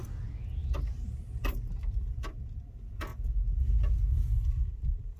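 Car driving slowly: a low rumble from the vehicle and road, with several sharp knocks at irregular intervals.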